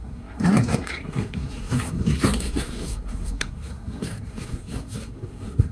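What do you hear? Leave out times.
Paintbrush scrubbing over a canvas.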